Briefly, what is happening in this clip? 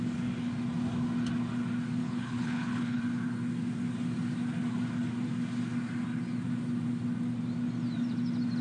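John Deere S550 combine harvesters running steadily while harvesting wheat.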